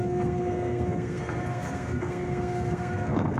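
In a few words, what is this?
winch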